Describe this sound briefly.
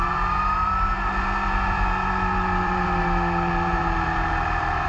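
BMW S1000R's inline-four engine running under way.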